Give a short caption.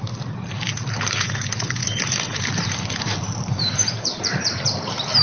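Small birds chirping in quick rising notes.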